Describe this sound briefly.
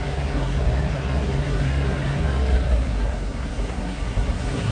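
Heavy diesel machinery running steadily on a construction site, a low drone.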